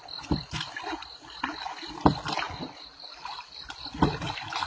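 Light water splashing and lapping with scattered small knocks and clicks, over a faint steady high whine.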